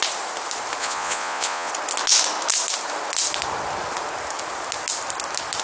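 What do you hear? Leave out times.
Small wood fire of split kindling and twigs burning, crackling and popping irregularly over a faint hiss.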